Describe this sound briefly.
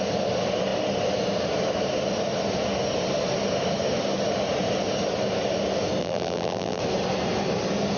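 Kärcher WD 2.250 wet-and-dry vacuum cleaner, with a 1200 W motor, running steadily while its floor nozzle sucks sawdust off a thin carpet.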